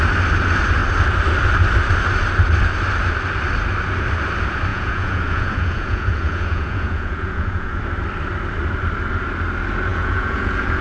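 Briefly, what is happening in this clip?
Wind buffeting the camera microphone while riding a motor scooter at speed, over the steady drone of the scooter's engine.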